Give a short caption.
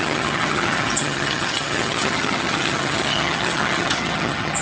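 Engine of a three-wheeled 2-ton mini dumper running as it is driven.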